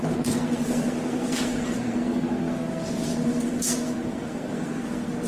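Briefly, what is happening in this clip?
Engine of a double-decker bus running steadily, heard from inside the passenger saloon as a constant hum of several tones.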